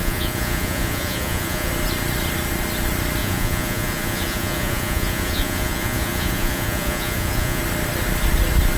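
Outdoor garden ambience: a steady hiss over a low, fluctuating rumble, with faint short high chirps scattered throughout and a quick pair of falling high chirps near the end.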